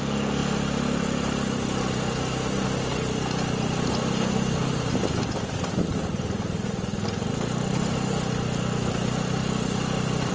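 Motorbike engine running steadily over outdoor background noise, with a brief knock about halfway through.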